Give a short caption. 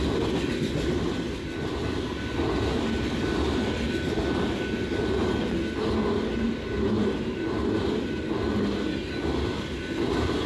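BNSF freight train approaching and passing.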